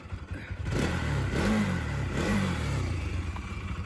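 Bajaj Pulsar AS200's single-cylinder engine idling, then revved twice on the throttle about a second in, each rev rising and falling, before dropping back toward idle. The engine has a newly replaced water pump seal, the fault that had let oil and coolant mix, and new clutch plates.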